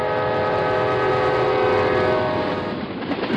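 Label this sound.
train horn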